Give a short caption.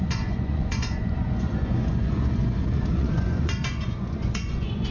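Metal spatula clinking and scraping on a large flat metal griddle as egg-coated shami patties are flipped, giving sharp ringing taps.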